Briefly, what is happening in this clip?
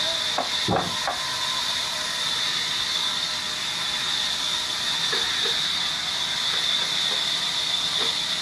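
Large log band saw running and cutting through a big hardwood log, a loud steady high whine.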